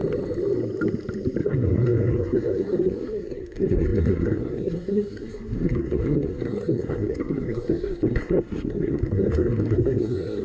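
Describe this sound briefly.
Underwater sound heard through a camera housing.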